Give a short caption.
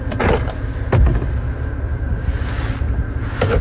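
Steady low hum inside a car cabin with a few sharp knocks and clicks from hands handling the interior trim.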